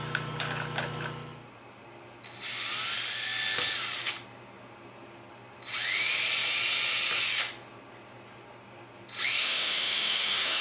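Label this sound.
power tool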